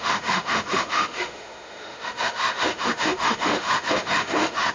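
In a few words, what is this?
handsaw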